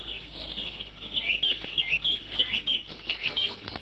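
Small birds chirping: a quick run of short, falling chirps that starts about a second in and stops shortly before the end.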